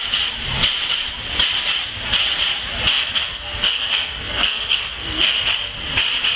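Steam locomotive blowing off steam: a continuous hiss that surges rhythmically, about once every three quarters of a second.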